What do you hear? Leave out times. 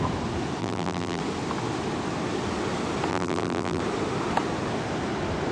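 Rough ocean surf stirred up by an approaching hurricane: a steady wash of breaking waves, with a few faint clicks.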